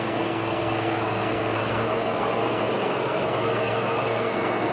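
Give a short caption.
Kubota turbo-diesel engine and high-pressure pump of a truck-mounted drain jetter running steadily under load, with the hiss of water jetting from a Warthog nozzle on a half-inch hose through a pipe.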